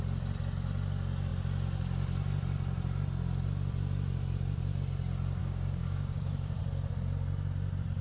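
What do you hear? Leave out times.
Suzuki GSX-S1000's inline-four engine idling steadily.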